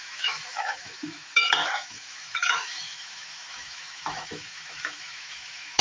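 A metal spoon stirring and scraping vegetables in a large aluminium pot, over a steady frying sizzle from the hot pot. Near the end the spoon clinks against the pot several times in quick succession, the loudest sound.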